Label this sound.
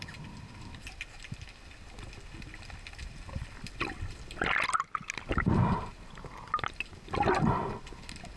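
water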